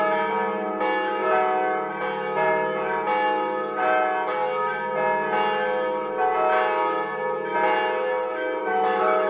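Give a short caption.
Several swinging church bells ringing together in a full peal, their strokes overlapping with no pause.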